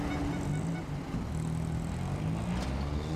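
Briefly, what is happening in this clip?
A line of classic cars, among them a Trabant and a VW Karmann Ghia, driving slowly past at low revs. The engine notes rise and fall as they go by.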